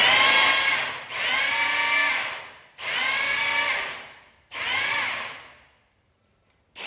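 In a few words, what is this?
electric drill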